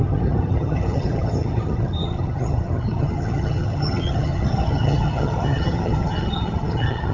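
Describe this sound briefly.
NJ Transit double-deck passenger coaches rolling past on the track beside the platform: a steady low rumble of wheels on rail.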